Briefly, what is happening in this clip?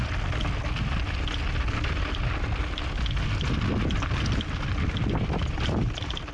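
Wind rushing over a helmet-mounted camera's microphone during a fast downhill mountain-bike ride on dirt singletrack, with frequent knocks and rattles from the bike hitting bumps and rocks.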